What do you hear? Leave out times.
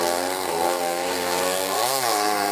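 Engine of a racing long-tail boat running hard, its note wavering in pitch.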